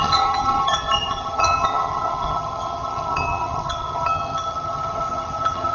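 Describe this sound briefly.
Wind chimes ringing: several notes struck again and again and left to ring, overlapping one another.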